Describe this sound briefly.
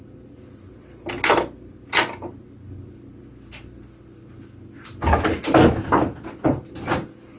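Scattered knocks, clicks and clatter of small household items being picked up, moved and set down, with what may be a drawer or cupboard being handled.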